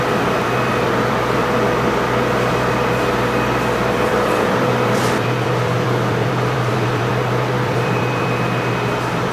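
Steady electric hum of a JR EF65 electric locomotive standing at the head of a container freight train, with no strokes or changes.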